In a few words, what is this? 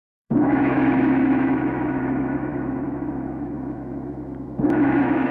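gong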